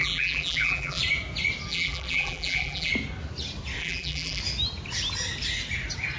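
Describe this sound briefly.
Many small birds chirping and twittering at once in a morning chorus, a dense stream of short, high chirps.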